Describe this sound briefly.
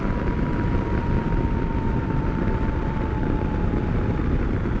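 Triumph Tiger 800's three-cylinder engine under way at road speed, with a dense rush of wind.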